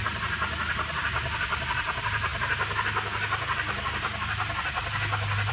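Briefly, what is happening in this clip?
Garden-scale model train running on an outdoor track: a fast, even chuffing hiss over a low steady hum.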